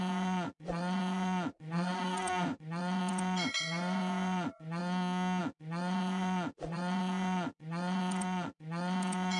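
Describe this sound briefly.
Cow mooing.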